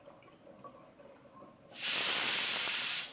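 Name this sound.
keg relief valve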